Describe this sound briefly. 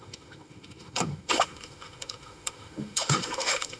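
Light water splashes and sloshing at the side of a small outrigger fishing boat as a handline is paid back into the water: a few separate splashes.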